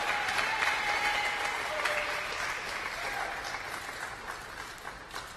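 Audience applauding, the clapping thinning out and fading away over a few seconds.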